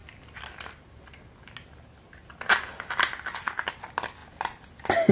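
Dog licking and crunching empty eggshells: after a quiet start, a run of small crackles and clicks of shell in the second half, with a short falling vocal sound near the end.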